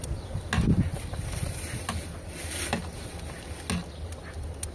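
Metal ladle stirring thick rice pudding in a heavy pot, scraping and clinking against the pot's side and bottom in irregular knocks about once a second, the loudest a little over half a second in.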